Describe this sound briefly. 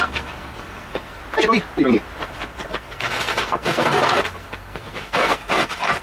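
Steel workshop clamps and heavy steel angle being handled and tightened: a string of metallic clinks, clanks and taps.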